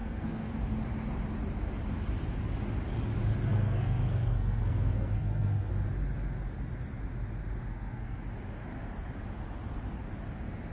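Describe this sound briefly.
Road traffic running steadily.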